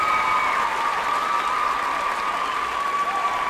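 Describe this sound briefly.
A large audience applauds.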